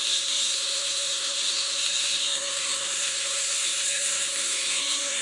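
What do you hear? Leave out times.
Small vacuum running with a steady whine over a rushing hiss of air, its hose nozzle working down inside a beehive between the frames.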